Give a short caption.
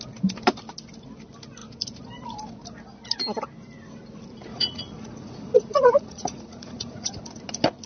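Sounds of eating at a table: scattered clicks and knocks of dishes and a plastic soda bottle being handled, over a faint steady hum.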